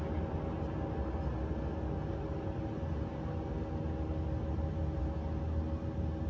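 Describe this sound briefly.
Airbus A319 jet engines heard inside the passenger cabin: a steady rumble and rush with a hum of several steady tones.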